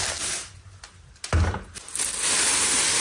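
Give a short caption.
Thin plastic produce bags crinkling and rustling as groceries are lifted out of a cloth tote bag, with a few sharp knocks as items are set down on the counter.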